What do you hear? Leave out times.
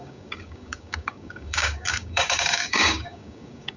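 Small plastic clicks, taps and rattles as plastic toy train parts and couplings are handled and fitted on a tabletop.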